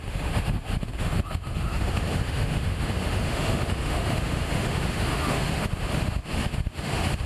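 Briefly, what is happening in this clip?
Sodi RT8 kart's engine running under load at racing speed, heard from a camera mounted on the kart. Its wavering note sits under a loud, steady low rumble, with frequent brief knocks from bumps and buffeting.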